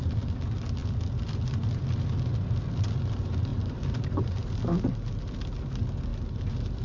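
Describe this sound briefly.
Car running, heard from inside the cabin: a quiet low hum while stopped.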